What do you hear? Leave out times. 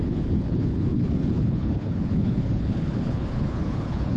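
Car driving at road speed: a steady low rumble of tyre and wind noise, with wind buffeting the microphone.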